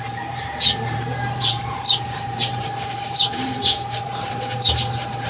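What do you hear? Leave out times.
Small birds chirping in short, quick clusters of high chirps, over a steady faint hum.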